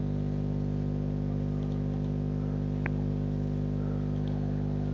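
Steady low hum with no speech, and one short click about three seconds in.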